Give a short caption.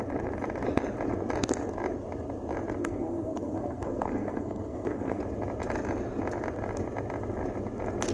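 Wheels rolling and rattling over a rough, rutted dirt road, with scattered sharp clicks and knocks as the ride jolts along.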